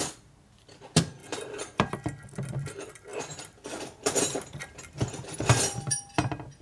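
Loose steel rollers of an engine's main roller bearing clicking and clinking as they are pushed by hand into their cage in the crankcase: scattered sharp metallic clicks at uneven intervals.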